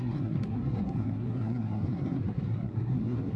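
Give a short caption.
Steady cabin noise inside a Boeing 777-300ER on descent: an even, low drone from its GE90 engines and the airflow past the fuselage, heard near the wing.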